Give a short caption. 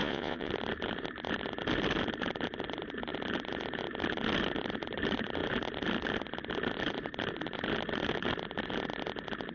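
Mountain bike ridden fast over a rough dirt track, heard from a camera on the bike: a loud, steady rumble of tyres and rushing air, broken by frequent knocks and rattles as the bike jolts over bumps.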